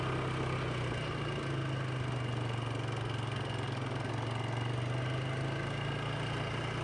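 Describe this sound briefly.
Polaris ATV engine running steadily as the machine rides along, a constant drone whose pitch wavers only slightly with the throttle.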